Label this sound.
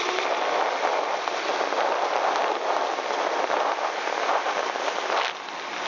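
snowmobile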